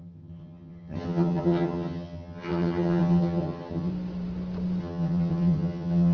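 Maytag top-load washer with its basket spinning; about a second in, a loud steady hum comes on suddenly together with rushing, splashing water.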